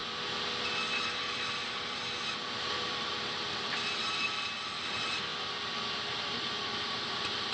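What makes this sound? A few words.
band saw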